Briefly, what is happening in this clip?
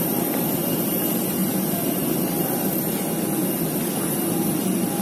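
Steady jet aircraft engine noise with a faint high whine running through it, even and unbroken.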